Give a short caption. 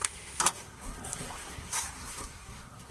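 Water and wind around a small fishing boat as a steady low rumble, broken by scattered short knocks and clicks of gear being handled in the boat.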